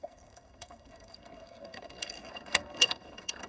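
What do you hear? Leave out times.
Ethernet cables rustling as they are handled, with a few sharp clicks.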